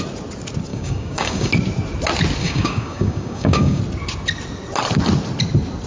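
Badminton rally: a feather shuttlecock struck back and forth by rackets, six sharp hits about a second apart, with short squeaks of court shoes between them.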